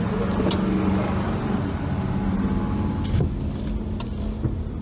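Car idling with a steady low hum in the cabin while the driver's power window runs up, ending in a sharp thump as the glass seats about three seconds in; the outside hiss drops once it is shut. A small click about half a second in.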